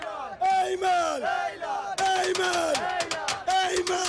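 Watermelon vendors shouting a rhythmic hawking chant, short loud calls that fall in pitch, about two a second. From about halfway, sharp clicks sound over the calls.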